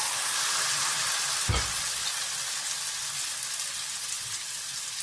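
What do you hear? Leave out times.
Zalabia batter frying in hot oil in a frying pan: a steady sizzle and crackle.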